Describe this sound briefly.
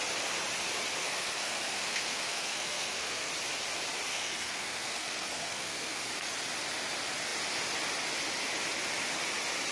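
Small waterfall cascading over boulders into a pool: a steady rush of water.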